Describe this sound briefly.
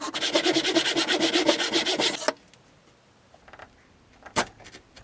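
A hand saw cuts the walls of a dado across a hardwood board against a clamped guide board.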